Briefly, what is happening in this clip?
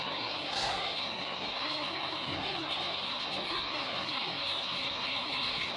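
CJ2020 CNC gantry plate drilling machine drilling a hole in a steel plate under a coolant spray: a loud, steady machining noise with a constant high whine.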